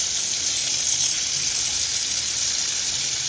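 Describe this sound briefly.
Kitchen tap running a steady stream into a sink, splashing onto blocks of frozen cola with phones inside, with a few sharp knocks as the blocks are moved.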